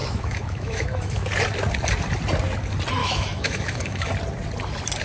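Wet water splashing and dripping faintly as a magnet-fishing rope is hauled up out of the water hand over hand, over a steady low wind rumble on the microphone.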